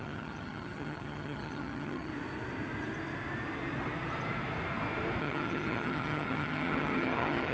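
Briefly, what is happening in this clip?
Boeing 747-400's four turbofan engines spooling up to take-off thrust during a rolling take-off.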